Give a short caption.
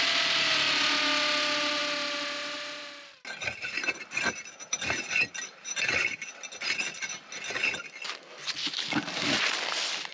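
Corded electric drill with a masonry bit drilling into clay bricks.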